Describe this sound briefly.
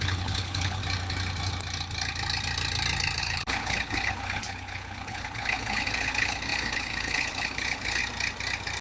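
An engine running steadily in the background, with a higher-pitched whine that swells in three stretches.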